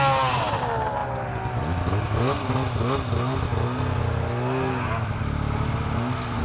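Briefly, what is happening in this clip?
Two-stroke snowmobile engines.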